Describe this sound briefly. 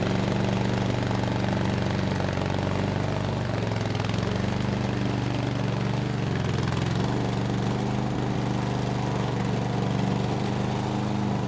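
Small engine of a tracked remote-control lawn mower running steadily as the machine drives over grass.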